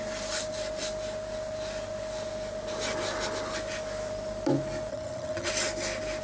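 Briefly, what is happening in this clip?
Soft, faint swishes of a wet watercolour brush being stroked across paper to wet it, in a few patches.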